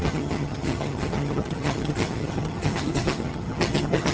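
Moving railroad car heard from on board: a steady rumble of steel wheels on the rails with irregular clacks and rattles throughout.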